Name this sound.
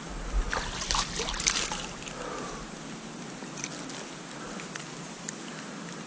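fish splashing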